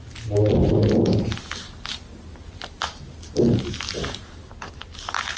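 Foam beads being squeezed out of a plastic piping bag: the bag crinkles and the packed beads crunch against each other in two rough squeezes, then a quick cluster of sharp crackles near the end.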